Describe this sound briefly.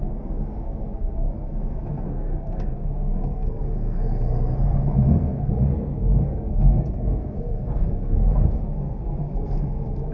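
Ford Aero Willys's six-cylinder engine running under way with tyre and road noise, heard from inside the cabin as a steady low rumble.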